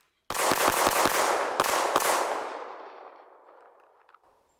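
Handgun fired in a fast string after the draw: several quick shots, a brief pause, then a few more. The reports echo and die away over about two seconds.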